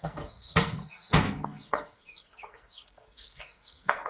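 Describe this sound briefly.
Chickens clucking, mixed with rustling and a few sharp knocks.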